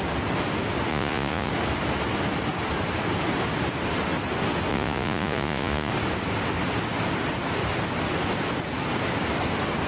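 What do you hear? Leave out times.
Flood-swollen waterfall cascades and a fast, churning river: water rushing loud and steady.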